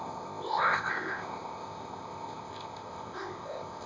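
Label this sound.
child voice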